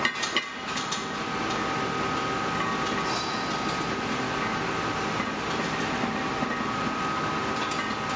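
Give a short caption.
Steady whirr of a gym fan with a constant hum.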